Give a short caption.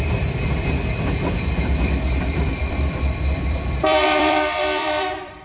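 Diesel locomotives running past close by with a heavy engine rumble.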